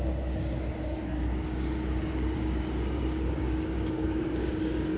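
Asphalt paver's diesel engine running steadily: a constant low hum with a steady whine on top, growing a little stronger near the end.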